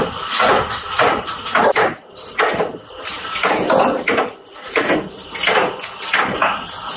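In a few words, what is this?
sheet metal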